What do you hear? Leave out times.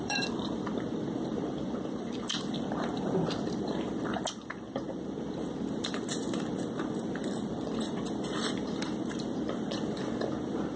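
A person eating up close: chewing and mouth noises while licking food from the fingers.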